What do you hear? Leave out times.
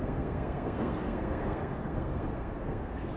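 Wind buffeting the microphone over surf washing against the breakwater rocks, a steady rushing noise.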